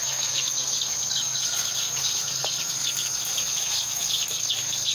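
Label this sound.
rooster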